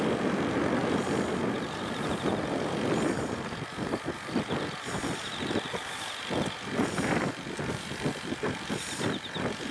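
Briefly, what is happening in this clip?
Wind buffeting a moving camcorder's microphone, a dense rushing noise.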